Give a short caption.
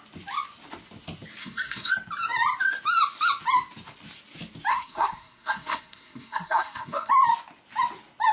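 Six-week-old Pomsky puppies yipping, whining and growling as they play, with scuffling paws.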